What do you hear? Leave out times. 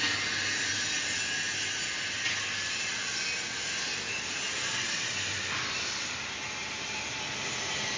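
Inclined screw conveyor running, its motor-driven steel screw turning inside the tube.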